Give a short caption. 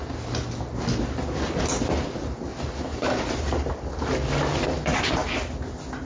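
Heavy multi-layer chainsaw chaps and their nylon leg straps being handled and fastened: fabric rustling with scattered sharp clicks and knocks of strap hardware.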